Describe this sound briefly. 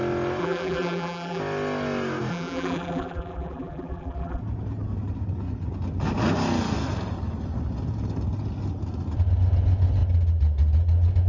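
Drag race car engine revving hard over several short cuts, its pitch climbing and dropping again and again. The last part is a full-throttle run.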